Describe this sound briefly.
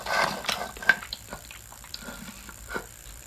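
Sipping through a straw from a glass mason-jar mug.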